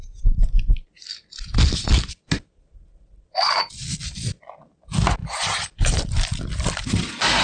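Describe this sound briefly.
Close-up cooking sounds: first a quick rattle of seasoning shaken from a bottle over raw chicken in a glass bowl.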